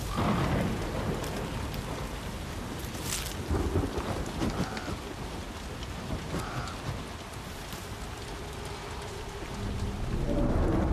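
Steady heavy rain with rolls of thunder, swelling about half a second in, around three and a half seconds in, and again near the end.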